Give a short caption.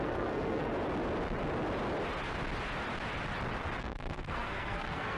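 Go-kart engine running at racing speed through the corners, heavily mixed with wind buffeting on the onboard microphone; loud and steady throughout.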